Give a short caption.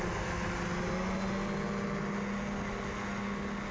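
Rotax 503 two-stroke twin engine and propeller of a powered parachute throttling up.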